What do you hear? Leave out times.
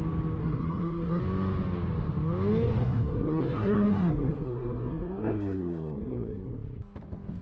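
Snowmobile engines revving.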